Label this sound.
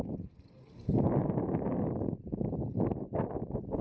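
wind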